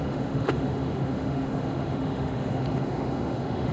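Steady low rumbling background noise, with one faint click just under a second in.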